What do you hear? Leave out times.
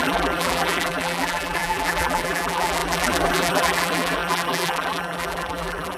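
Sea surf: waves breaking and rushing, a steady wash of noise that swells and eases in slow surges.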